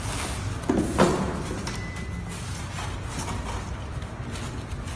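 Cardboard speaker carton and foam packing inserts being handled: flaps pushed back and foam blocks lifted out, with scraping and rustling and a couple of short knocks about a second in.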